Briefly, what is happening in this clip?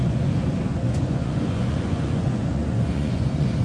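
Steady low rumble of a bus's engine and road noise, heard from inside the passenger cabin, with a few faint clicks.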